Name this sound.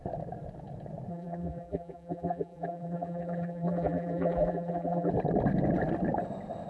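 scuba bubbles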